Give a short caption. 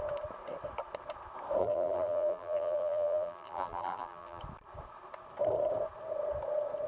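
Underwater sound under a pontoon boat.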